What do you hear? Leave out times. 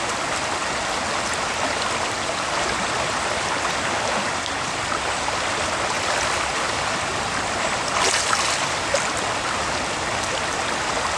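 Shallow stream running steadily over gravel, with a few brief splashes as spawning sea trout break the surface.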